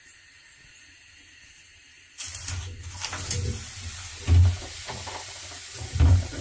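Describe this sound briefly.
Hand-held pump pressure mister spraying water in a series of short hissy spritzes, mixed with low thumps and rumble from the sprayer being handled.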